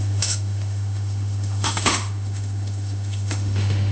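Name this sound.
utensil clinking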